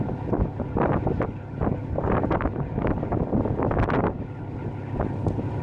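Wind buffeting the microphone in irregular gusts on the open deck of a moving passenger boat, with the rush of the boat's passage underneath.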